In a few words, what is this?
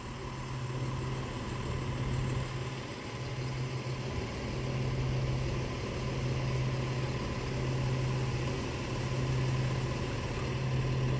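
truck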